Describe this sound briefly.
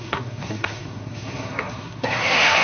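Clicks and light knocks of a rice cooker and its inner pot being handled.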